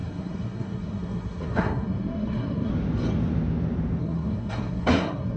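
Metal clinks of an alternator and its homemade steel mounting bracket being handled and test-fitted on the engine: a few sharp clinks with short ringing, the loudest about four and a half seconds in, over a steady low hum.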